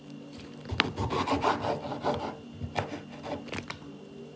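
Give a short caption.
Plastic food packaging crinkling and rubbing as it is peeled open and handled on a wooden cutting board, with scattered clicks and knocks. A steady low hum runs underneath.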